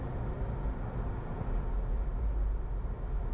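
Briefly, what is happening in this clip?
Car driving on city streets: a steady low engine and road rumble with tyre noise.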